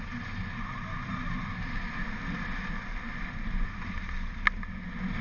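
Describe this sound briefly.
Skis running over packed, tracked snow: a steady rushing and scraping, with wind on the microphone.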